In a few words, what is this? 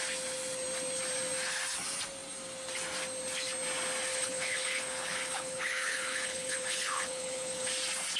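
vacuum cleaner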